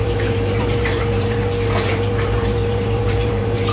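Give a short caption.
A steady electrical hum with a constant mid-pitched tone, and a few faint light clicks and taps scattered through it.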